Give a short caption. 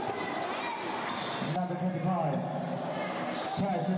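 Basketball bouncing on a gym floor amid the echoing noise of a game in a large hall.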